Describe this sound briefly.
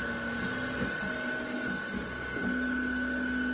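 Little Machine Shop benchtop CNC mill engraving an aluminium plate. The spindle gives a steady high whine, while the lower hum of the axis stepper motors starts, stops and changes pitch as the table moves. Short clicks and knocks from the cut run throughout.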